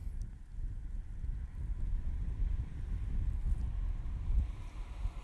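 Wind buffeting the camera microphone in gusts: an uneven low rumble that rises and falls, strongest a little before the end.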